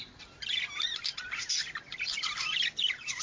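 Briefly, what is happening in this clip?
A flock of budgerigars chattering and warbling: a dense, unbroken run of quick chirps and squawks.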